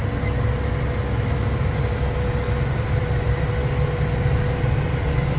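Tractor engine running steadily, heard from inside the cab as a low, even drone with a thin steady whine on top.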